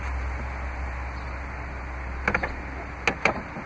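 Minivan Stow 'n Go floor bin lid being lowered shut, giving a few light clicks and knocks about two and a half seconds in and twice more a second later, over a steady low hum.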